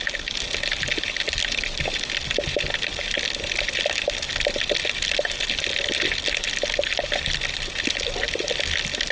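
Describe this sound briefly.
Underwater sound over a coral reef picked up by a camera in its waterproof housing: a steady water hiss dotted with many scattered clicks and crackles.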